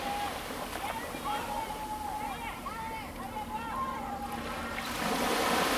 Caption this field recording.
sound of the waves, At the beach, Zoom H2n MS+XY +Sptial Audio